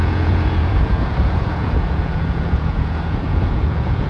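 Bajaj Pulsar NS125's single-cylinder engine running as the motorcycle rides along in traffic, with steady road and wind noise. A deep engine hum is strongest at first and eases off about a second in.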